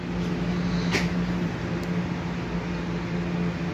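A steady low hum, with a faint click about a second in.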